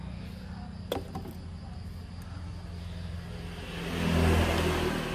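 A motor vehicle passing by, swelling up about four seconds in and fading away near the end, over a steady low hum, with a single sharp click about a second in.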